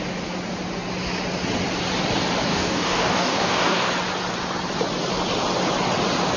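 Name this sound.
ocean waves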